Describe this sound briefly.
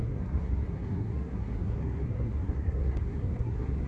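Steady low roar inside the cabin of an Airbus A319 in flight, the engine and airflow noise heard from a passenger seat.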